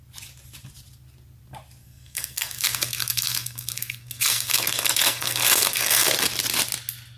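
Foil wrapper of a 1992-93 Fleer Ultra basketball card pack being torn open and crinkled by hand. A few faint handling clicks come first, then from about two seconds in a long stretch of crackling and tearing that is loudest near the middle and dies away near the end.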